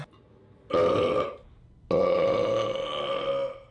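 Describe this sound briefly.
A man belching loudly several times.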